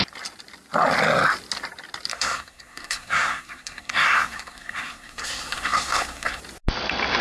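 A dog growling in short rough bursts, about one a second, as it hangs by its jaws from a tree.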